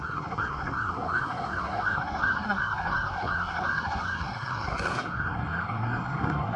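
A siren sounding a fast yelp, its pitch sweeping up and down about three to four times a second, over a low rumble of car engines.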